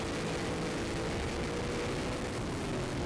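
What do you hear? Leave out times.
Dirt modified race car's V8 engine at racing speed, heard loud from inside the car, its pitch rising and falling with the throttle lap after lap over heavy wind and chassis noise.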